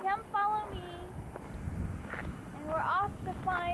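High-pitched voices of children talking or sing-songing, with wind rumbling on the microphone about two seconds in.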